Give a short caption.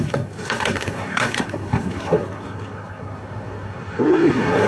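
Scattered knocks, clicks and clunks of hands and tools working on a fire-burnt V8 engine block.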